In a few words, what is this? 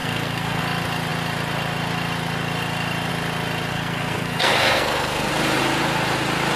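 tractor engine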